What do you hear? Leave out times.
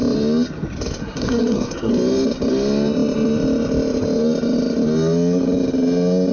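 Yamaha YZ85 two-stroke dirt bike engine revving under way, its pitch climbing and dropping several times.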